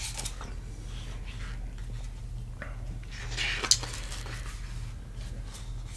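Pages of a book being turned: faint paper handling, with one louder swish ending in a short snap about three and a half seconds in, over a low steady hum.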